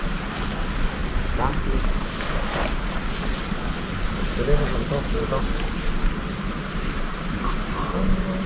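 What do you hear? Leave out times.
Insects chirring steadily in vegetation, a continuous high-pitched pulsing trill.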